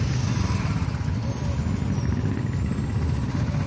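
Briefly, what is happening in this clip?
Several motorcycle engines running together as a group of riders pulls away and rides off in a column, with indistinct voices of people around.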